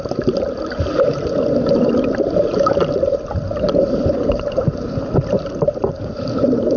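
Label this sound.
water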